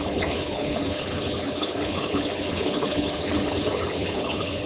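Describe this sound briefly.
Steady rush of water filling the tub of a Polytron single-tub automatic washing machine, with a faint steady hum underneath. The water is staying in the tub, the sign that the drain valve no longer leaks.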